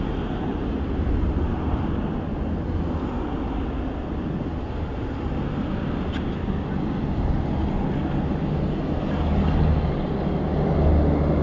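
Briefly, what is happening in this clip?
Wind rushing over the microphone of a moving bicycle, with steady road noise underneath.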